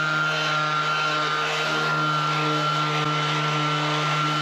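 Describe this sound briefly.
Ryobi ONE+ 18V cordless random orbit sander running at steady speed, sanding a teak toe rail over dried wood-filler patches: an even motor hum and whine that holds its pitch.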